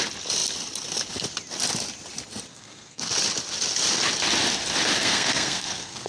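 Dry grass and dead leaves rustling and crackling, with scattered small clicks. It dies down briefly a little before halfway, then comes back louder.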